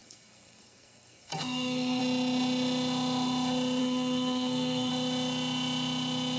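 About one and a half seconds in, a click, then the steady whine of the CNC mill's Z-axis stepper motor under the TinyG controller, driving the endmill slowly down in its homing search toward the PCB.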